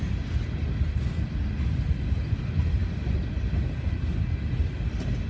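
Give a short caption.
A string of empty Norfolk Southern coal cars rolling past steadily, a continuous low rumble of steel wheels on the rails.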